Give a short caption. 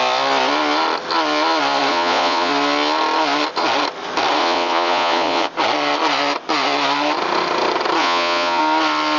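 Sharp Twin Energy vacuum cleaner's motor running loudly. Its pitch wavers, sagging and recovering several times, and it cuts out briefly several times.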